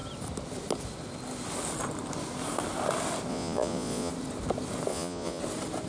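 About six sharp, light knocks and taps, the loudest about a second in, over faint background noise.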